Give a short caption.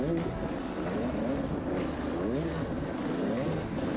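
2015 Husqvarna TC85's 85cc two-stroke engine revving hard and easing off over and over as the dirt bike is ridden around a motocross track, its pitch rising and falling with throttle and gear changes.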